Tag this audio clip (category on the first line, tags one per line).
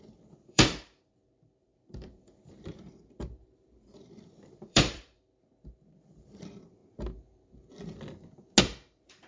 Sound effects > Objects / House appliances
close
foley
open